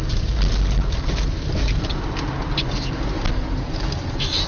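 Steady low rumble of a car's engine and tyres on the road, heard inside the cabin while driving, with a few faint ticks.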